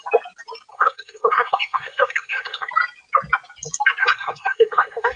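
Battered cod pieces deep-frying in a pan of hot oil, crackling with many small irregular pops.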